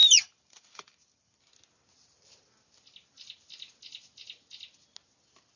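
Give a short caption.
Outdoor sounds with no speech.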